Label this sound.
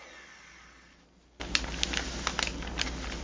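hand mixer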